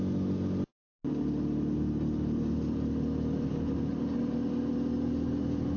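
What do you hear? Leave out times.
Engine of a small manual-clutch vehicle with a 200 cc engine, heard from inside the cabin while cruising steadily on the road.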